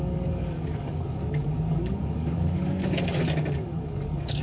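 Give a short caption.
Heavy machinery's diesel engine running steadily under load, with a hydraulic whine that rises and falls as the machine works. A few metal knocks cut through.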